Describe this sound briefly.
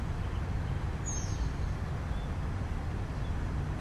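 Morning city ambience through an open window: a steady low rumble of distant traffic.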